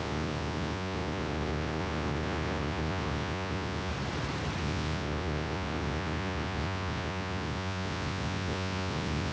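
Seashore ambience: a steady, even hiss of surf washing on the shore, with no single wave breaking out of it.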